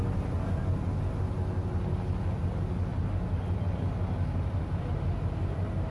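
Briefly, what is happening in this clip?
Tugboat diesel engines running hard under heavy load, a loud, steady, deep drone.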